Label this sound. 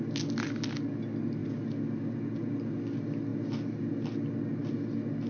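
chewing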